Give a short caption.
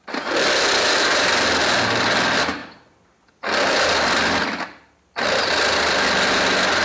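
Cordless drill with a step bit enlarging a hole in a Wheel Horse garden tractor's metal dash panel.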